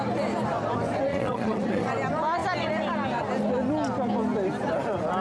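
Crowd chatter: many people talking over one another at a steady, loud level.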